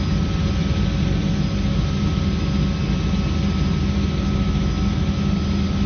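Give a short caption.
Helicopter in steady cruising flight, heard from on board: a constant loud drone with a low hum and several steady whining tones above it.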